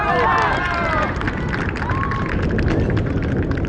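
Several men shouting during a goalmouth scramble in a football match. The shouts are followed by scattered, irregular handclapping from a small number of people.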